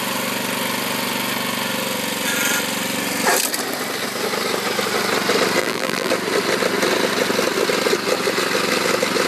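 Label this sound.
mower engine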